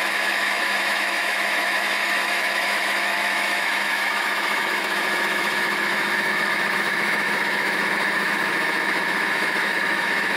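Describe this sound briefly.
X3 milling machine running steadily while its involute gear cutter cuts a tooth into a mild steel gear blank: an even, unchanging machine hum.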